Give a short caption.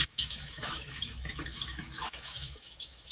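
Wet foam sponge squeezed by hand over a sink.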